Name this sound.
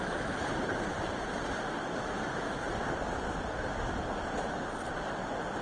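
rushing water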